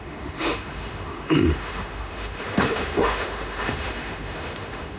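A few short knocks and rustles of a phone camera being handled close to the microphone, the loudest about one and a half seconds in and a sharper knock near three seconds.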